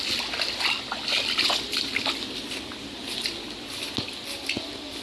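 Footsteps on wet, muddy, waterlogged ground: irregular soft slaps and splashes, with one sharp click about four seconds in.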